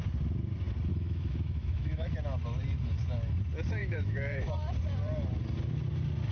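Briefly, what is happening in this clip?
Side-by-side UTV engine running under load, its pitch rising and falling with the throttle.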